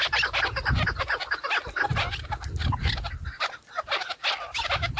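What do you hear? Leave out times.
Chukar partridges calling, a long rapid run of clucking notes. Wind gusts rumble on the microphone now and then.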